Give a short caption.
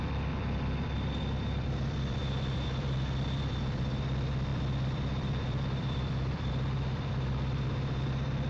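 Socata TB20 Trinidad's six-cylinder Lycoming IO-540 engine and propeller heard from inside the cockpit: a loud, steady drone at approach power.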